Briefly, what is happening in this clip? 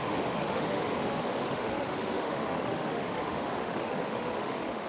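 Steady rushing noise, like running water, with a faint steady tone running through it.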